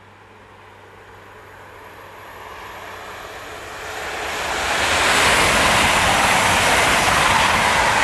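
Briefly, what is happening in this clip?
Diesel passenger train approaching and passing at speed.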